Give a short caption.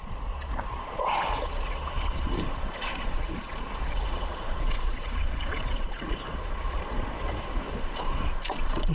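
A wet fishing net being hauled by hand over the side of a small boat, with water splashing and dripping off the mesh.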